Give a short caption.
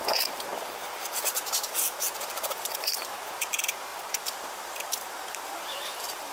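Hand scraper scratching dried grout off a natural-stone mosaic face in short, irregular strokes, with scattered sharp scratches and clicks, faint overall.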